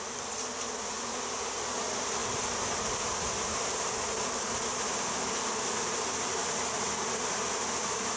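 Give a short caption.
Dense, steady buzzing of a honey bee swarm in flight around a hive box and door as the swarm moves into the box.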